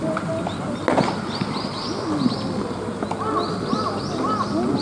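One sharp pop about a second in, a baseball smacking into a leather glove, over birds calling with repeated short chirps and faint distant voices.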